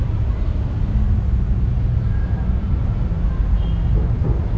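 Steady low rumble of outdoor city background noise, with a couple of faint, brief high tones.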